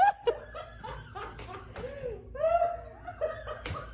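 People laughing in repeated short bursts, with high, wavering giggles and snickers.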